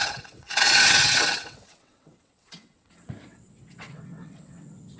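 Manual chain hoist worked by its hand chain: three long pulls of rattling, ratcheting chain running through the hoist, about a second each, the last ending about two seconds in. After that only a few faint clicks and a weak low hum.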